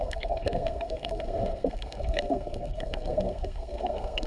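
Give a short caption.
Muffled underwater water noise, a steady rushing with scattered faint crackling clicks.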